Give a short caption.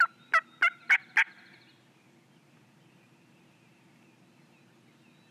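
Wild turkey yelping.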